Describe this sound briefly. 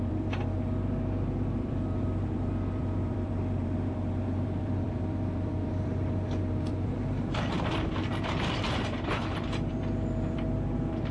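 Mini excavator's diesel engine running steadily under load, with a constant hydraulic whine.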